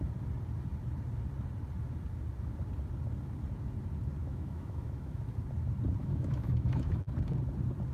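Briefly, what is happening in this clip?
Steady engine and road noise heard from inside a moving car's cabin.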